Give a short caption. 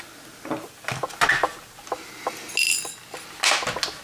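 Small clicks and taps as a missed screw is worked out of a laptop's plastic bottom case.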